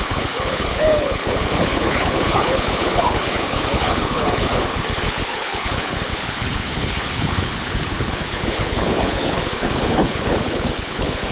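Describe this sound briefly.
Cascade Geyser erupting: a steady rush of water and steam.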